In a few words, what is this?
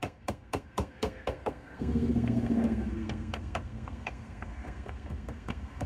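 hammer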